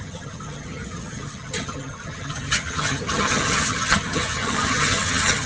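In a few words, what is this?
water splash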